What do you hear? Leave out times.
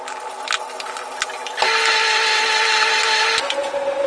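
Small sharp clicks and taps of metal tweezers and little wooden branch slices being set onto a wooden board, over a steady hum.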